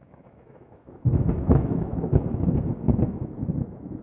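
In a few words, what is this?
rumble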